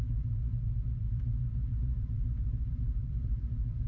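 1983 Dodge Ramcharger's engine idling, a steady low rumble heard from inside the cab.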